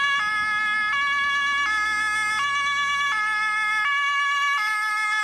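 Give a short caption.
German ambulance two-tone siren (Martinshorn) alternating quickly between a high and a low tone as the ambulance drives past. The pitch of both tones drops slightly as it passes.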